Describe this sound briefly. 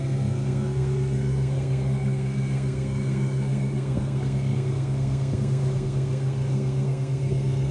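A motor vehicle's engine running at a constant speed, a loud steady drone that does not rise or fall.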